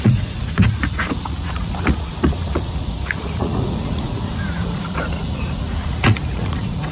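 Irregular light clicks, taps and rattles of hook, line and tackle as a small striped bass held in a towel is unhooked on a boat deck, over a faint steady hum.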